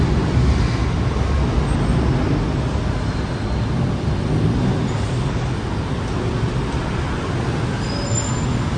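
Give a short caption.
Steady rumble of heavy city road traffic: car, bus and motorbike engines and tyres on a busy multi-lane road.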